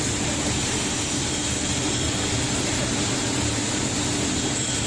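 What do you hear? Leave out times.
Automatic powder coating booth running: a loud, steady rush of air from the booth's powder extraction and spray guns, with a steady hum underneath.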